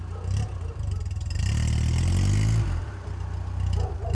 Sound effects > Vehicles
Outside POV from a FIAT 600 engine start. Recorded with: Sound Devices Mix-Pre 6-II, Sennheiser MKH 416.